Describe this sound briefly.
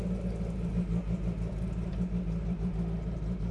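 Kawasaki ZX-10R inline-four motorcycle engine in a formula race car, idling steadily while it warms up from cold. A few short sharp clicks or clunks stand out over the idle.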